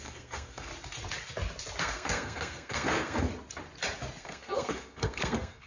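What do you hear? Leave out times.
A dog pawing at a plastic food bowl and moving about on a hardwood floor.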